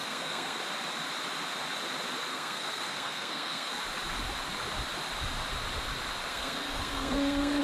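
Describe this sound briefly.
Shallow, rocky brook flowing over stones: a steady rushing of water.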